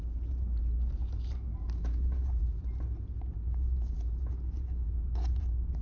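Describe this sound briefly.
Panini Optic football cards being flipped through and laid onto a stack by gloved hands: soft sliding and small clicks and taps.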